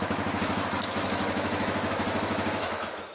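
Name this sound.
motorcycle engine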